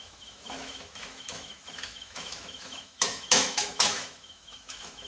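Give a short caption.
A spatula scraping and knocking against a black pan as a dry chicken fry is stirred, in scattered clusters of short scrapes and taps.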